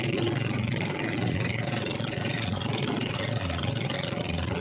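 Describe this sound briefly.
Engine of a motorized outrigger boat running steadily at cruising speed, a constant pulsing hum, with water splashing and rushing past the outrigger float.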